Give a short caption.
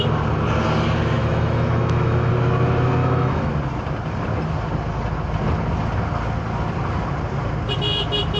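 Car interior noise while driving.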